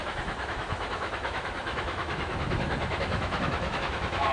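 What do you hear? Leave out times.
A train's last coach rolls away, fading.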